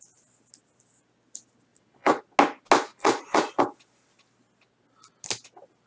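Six sharp knocks in quick succession, about three a second, followed by one softer knock about two seconds later.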